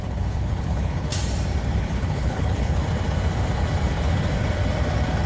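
Detroit diesel in a Peterbilt 389 glider kit truck idling with a steady low rumble. A short burst of air hiss from the truck's air system comes about one and a half seconds in.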